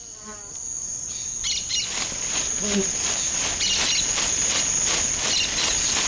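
A cricket chirring in one steady high tone, fading in. About two seconds in, a chakapa leaf-bundle rattle starts shaking in an even rhythm, about three dry rustling strokes a second.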